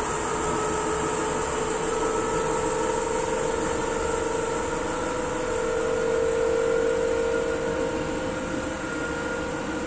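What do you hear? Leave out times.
EN57 electric multiple unit's motor car running at speed, heard from inside the passenger compartment: a steady whine of traction motors and gearing.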